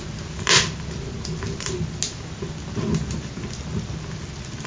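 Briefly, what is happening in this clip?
Wood fire burning.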